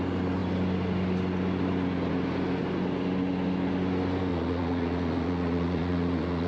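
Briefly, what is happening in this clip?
Riding lawn mower's 17.5 hp Briggs & Stratton engine running.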